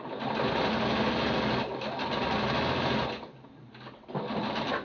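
Electric sewing machine stitching a seam through corduroy and its cotton lining, running steadily for about three seconds and then stopping. A brief, quieter burst follows near the end.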